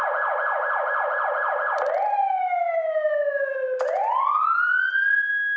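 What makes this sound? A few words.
siren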